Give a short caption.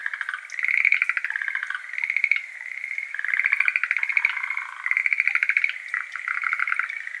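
A chorus of Schlegel's green tree frogs calling: many overlapping short, pulsed trills.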